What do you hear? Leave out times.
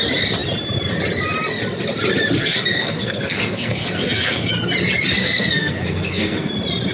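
Birds chirping, many short high calls scattered throughout over a faint outdoor background.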